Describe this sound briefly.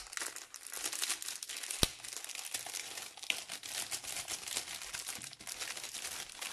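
Plastic packaging crinkling and rustling as the wrapping around a rolled diamond painting canvas is handled and opened by hand.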